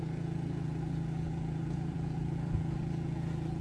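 Boat engine running with a steady low hum that holds an even pitch and level.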